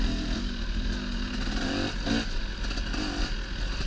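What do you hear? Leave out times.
Dirt bike engine running under constantly changing throttle, its pitch rising and falling.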